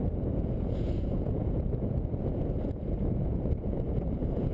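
Wind buffeting the camera's microphone, a steady low rumble with no let-up.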